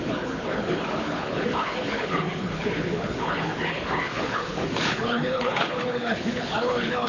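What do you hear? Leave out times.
Crowd chatter around a Darjeeling Himalayan Railway steam locomotive, which is hissing steam.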